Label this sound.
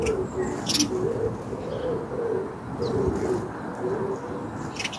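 pigeon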